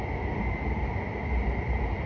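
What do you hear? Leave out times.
Taipei Metro EMU101 metro train running at speed through a tunnel, heard from inside the car: a steady rolling rumble with a high whine that edges slightly upward in pitch.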